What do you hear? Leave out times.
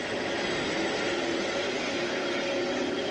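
A 1950s-built Milan articulated tram rolling past on street track: a steady rumble of wheels on the rails with a faint hum.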